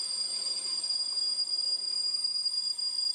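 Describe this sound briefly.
Passenger train headed by two Sr1 electric locomotives running in multiple, passing slowly.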